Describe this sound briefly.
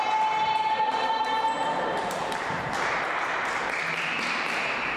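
Volleyball rally in a sports hall: the ball thumps off hands and the floor several times, amid players' shouts and short high tones, all echoing in the hall.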